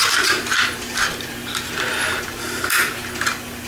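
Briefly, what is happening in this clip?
Plastic HO slot cars rubbed and clicked back and forth on the plastic track, with sharp knocks of cars and controller plugs being handled, over a faint steady hum. The cars get no power, which is put down to corrosion on the track.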